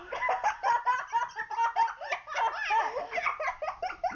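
Children laughing hard, in rapid repeated bursts.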